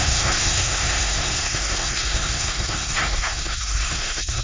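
Tamarind extract sizzling and hissing as it hits a hot pan of sautéed okra, onion and tomato; the sizzle slowly dies down.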